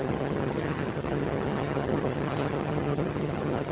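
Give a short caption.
An 18 ft boat's 130 hp motor running at a steady cruising speed, with water rushing along the hull.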